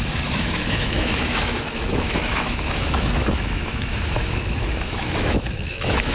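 Wind buffeting the microphone as a Canyon Strive enduro mountain bike rolls fast down a dry dirt trail, with the tyres running over the dirt and the bike knocking and rattling over bumps.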